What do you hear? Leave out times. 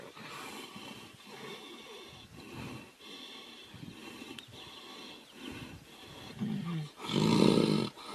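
Tigers growling and snarling as they fight, in irregular outbursts.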